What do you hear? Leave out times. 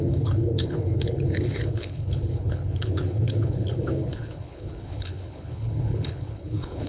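Close-up chewing and biting of fried fish, with many small crunchy clicks as it is eaten.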